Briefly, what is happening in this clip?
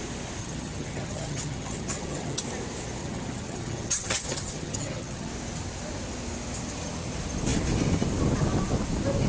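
Steady background traffic noise, with a few light clicks and taps from hands working at a bicycle tyre's valve.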